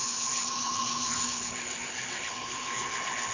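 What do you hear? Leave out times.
Foredom flexible-shaft rotary tool running steadily with a high, slightly wavering whine, its handpiece grinding in the knockout (drift) slot of a tapered steel tool with a light grinding hiss.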